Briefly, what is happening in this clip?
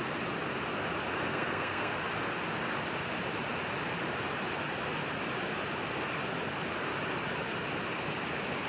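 Steady rushing of a small waterfall and creek cascading over rocks into a pool.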